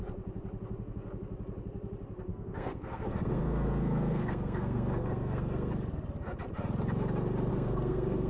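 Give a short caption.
Motor scooter engine running under load on a steep, rough dirt track.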